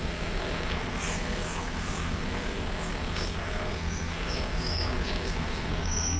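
Wind on the microphone as a steady low rumbling hiss, with small birds chirping high above it and one longer whistled call near the end.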